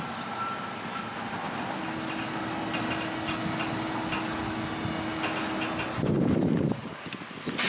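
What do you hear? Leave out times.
Loaded open hopper cars of a CSX rock train rolling past.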